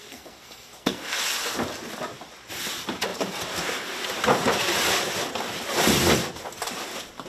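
Cardboard boxes of canned food being handled and shifted: irregular rustling and scraping with several knocks, loudest twice in the second half.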